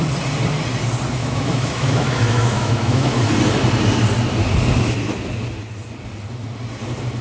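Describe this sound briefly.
Odakyu Line commuter electric train approaching and passing close by.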